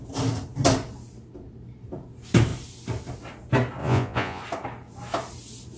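Irregular knocks, bumps and rubbing from hands and hoses working inside a wooden sink base cabinet as the dishwasher's drain and water hoses are pulled through, the sharpest knock about two and a half seconds in. A low steady hum runs underneath.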